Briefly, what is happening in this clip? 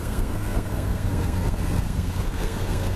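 Motorcycle engine running under way, mixed with wind and road noise on the microphone.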